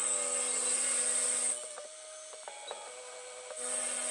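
Benchtop CNC mill's end mill cutting a wooden block: a steady machine whine over a high cutting hiss. About two seconds in the cutting stops and only a quieter whine with a few clicks remains, then the cutting starts again near the end.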